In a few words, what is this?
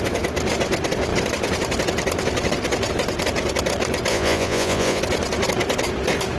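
nail gun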